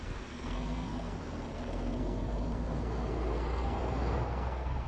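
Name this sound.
diesel engine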